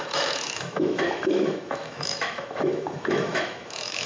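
Ratchet wrench turning a Land Rover 300Tdi engine over by hand, clicking in a series of short strokes about every half second.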